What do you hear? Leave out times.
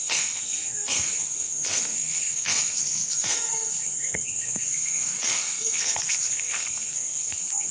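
A steady high-pitched chorus of crickets or cicadas.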